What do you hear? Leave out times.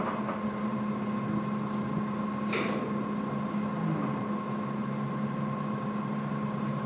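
Steady machine hum with a few sharp knocks and clanks spread through it, from work inside a steel shipping container.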